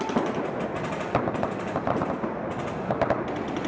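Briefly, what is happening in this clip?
Paintball markers firing in rapid strings of shots, many guns at once, with loud shouting voices breaking in now and then.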